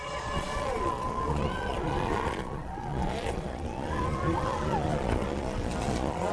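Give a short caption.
Racing car engines revving up and down hard, with tyre squeal, as a Mercedes Formula One car spins donuts.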